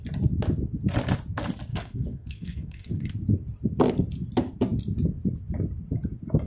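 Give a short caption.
Plastic felt-tip marker pens clicking and rattling against each other as a hand gathers them up and handles them on a desk, in many short irregular clicks over a low rumble of handling.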